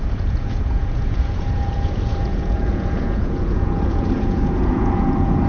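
Boeing 787-8 Dreamliner climbing out after takeoff: a steady low jet-engine rumble that grows louder toward the end, with a faint steady whine above it.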